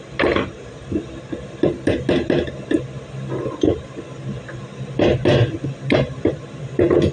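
Small metal pistol parts and hand tools clicking and clinking as a Beretta 92FS slide is taken apart with a screwdriver on a wooden workbench: about a dozen sharp knocks, several in quick clusters about two and five seconds in.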